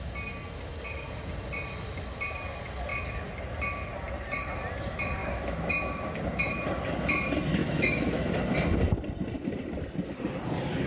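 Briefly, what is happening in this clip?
Metra commuter train of stainless-steel bilevel coaches pulling into a station and rolling past at low speed, wheels and brakes squealing as it slows.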